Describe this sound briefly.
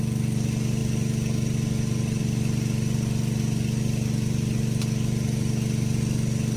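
An engine running steadily at constant speed, a low even drone that does not change.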